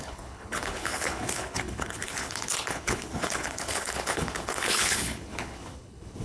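Clear plastic packaging bag crinkling as a folded cloth suit is pulled out of it. A dense run of crackles builds to the loudest rustle about four and a half seconds in, then it goes quieter.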